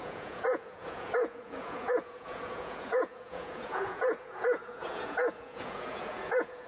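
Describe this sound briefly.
A dog barking repeatedly: about a dozen short barks of the same pitch, spaced irregularly, some coming in quick pairs and threes.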